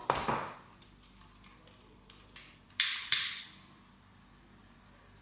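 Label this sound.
hiss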